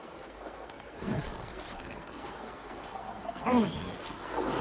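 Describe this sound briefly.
Steady rush of river current, with a few short voice calls and exclamations breaking over it.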